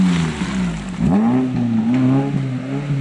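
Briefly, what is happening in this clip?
Maruti Gypsy 4x4's engine revving hard in the mud, its pitch climbing and falling again and again with the throttle.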